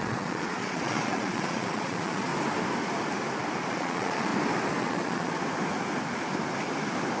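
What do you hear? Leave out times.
Surf washing onto a beach, a steady rush of noise that swells and eases gently, with wind buffeting the microphone.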